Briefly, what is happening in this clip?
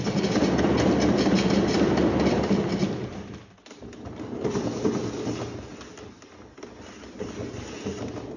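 One Fast Cat exercise wheel turning on its rollers under running kittens, a rolling rumble with a rhythmic clatter.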